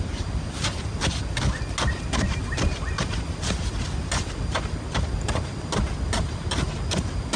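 A blade digging and chopping into sandy soil and small roots at the base of a tree trunk, sharp strokes about two to three a second.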